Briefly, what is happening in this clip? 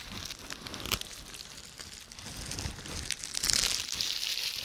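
Plastic bubble wrap being handled and crinkled, a steady crackly rustle with scattered sharp ticks.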